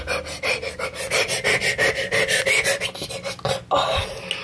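A person panting quickly close to a phone's microphone, a fast even run of short breaths that dies away after about three and a half seconds. A single sharp knock about four seconds in, as the phone is handled.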